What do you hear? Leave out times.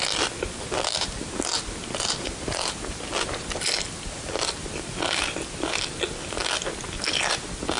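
A person chewing mouthfuls of stir-fried spiralized kohlrabi noodles with carrots and bean sprouts.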